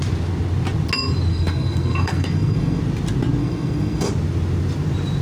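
Steady rumble of passing road traffic, with scattered knocks and scrapes of steel shovels digging into gravel and rubble and a ringing metal clink about half a second in.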